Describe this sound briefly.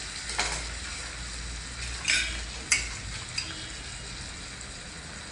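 Pav bread warming with butter on a hot tawa griddle: a steady sizzle, broken by a few short clicks and knocks as the bread pieces are handled on the pan.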